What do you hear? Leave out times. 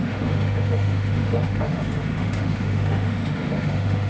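Water trickling and pouring steadily in a crab fattening tank's recirculating system, over a constant low hum.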